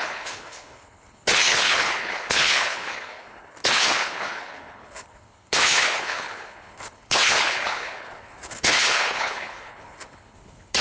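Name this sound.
rifle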